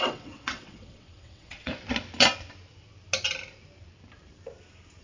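Steel kitchenware clinking: a metal slotted frying spoon and steel plate and kadai knocking together in a string of sharp clinks, the loudest a little under two and a half seconds in, with fainter ones near the end.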